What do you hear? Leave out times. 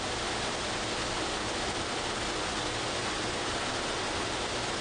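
Steady, even hiss of room tone and recording noise, with no distinct events.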